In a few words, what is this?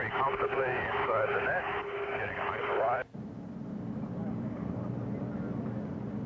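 soundtrack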